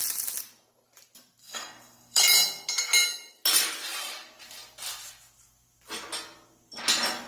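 A brief crackle of a MIG welding arc that stops within the first second, then steel tools and parts clattering and clinking on a steel welding table in a string of sharp metallic knocks.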